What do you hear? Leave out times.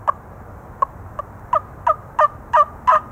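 A wingbone-style turkey call blown by mouth, making a run of sharp turkey yelps.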